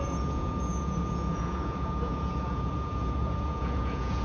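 Mitsubishi GTO-VVVF inverter traction motors of a Yokohama Blue Line 3000A subway car, heard running: a steady inverter whine over the rumble of the wheels on the track.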